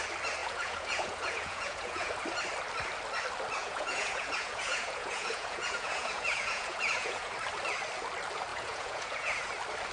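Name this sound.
stream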